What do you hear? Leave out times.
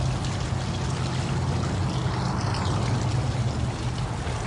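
Water trickling and splashing from a tiered garden fountain.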